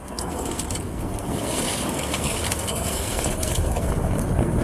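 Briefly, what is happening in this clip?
Tyres of an F-150 Lightning prototype sliding on a loose gravel road: a loud rush of crunching, spraying gravel with no engine note.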